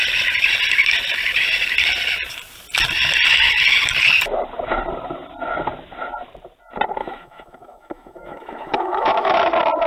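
Muffled rushing of water over an underwater camera as it is pulled through the water along a fishing line behind a lure, with a sharp click about three seconds in. About halfway through the sound turns duller and lower, and it drops out briefly a couple of seconds later.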